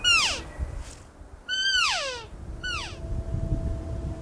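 Cow elk call blown by a hunter: a series of mews, each a single call sliding steeply from high to low, three of them about a second apart, with the last one short. The cow calling is meant to draw a rutting bull elk in close.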